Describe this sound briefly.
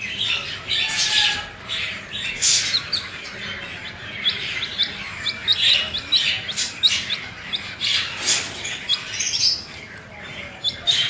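Newly hatched chicken chicks peeping.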